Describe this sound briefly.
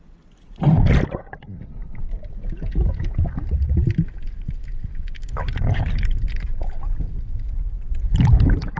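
Water gurgling and sloshing around a spearfisher's underwater camera, with irregular knocks and clicks.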